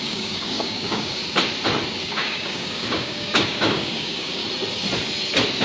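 Automatic wood cutting machine running with a steady mechanical hiss, broken by sharp knocks about every two seconds, each followed by a lighter knock.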